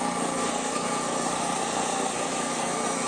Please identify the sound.
Sound effects > Vehicles
Diesel generator - sound noise.
diesel, motor